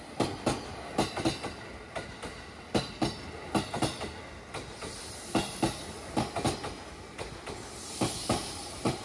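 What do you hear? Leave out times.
An E231 series 1000 coupled with an E233 series 3000 commuter EMU rolls slowly past, pulling away from a passing loop.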